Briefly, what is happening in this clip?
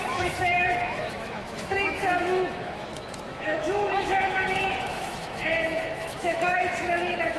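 Raised voices shouting and calling, echoing in a large sports hall, with a few sharp knocks.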